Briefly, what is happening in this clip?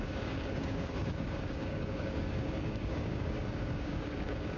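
Steady wind rush at a helmet-mounted camera over the even drone of a motor scooter's engine at cruising speed, with tyre noise on wet asphalt.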